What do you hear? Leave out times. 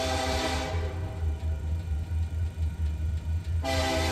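Diesel locomotive's air horn blowing two long chord blasts.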